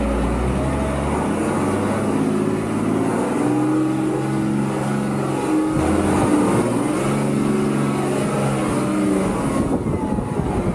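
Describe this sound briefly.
Unimog U1300's six-cylinder diesel engine running under way, its pitch shifting a few times as the revs change.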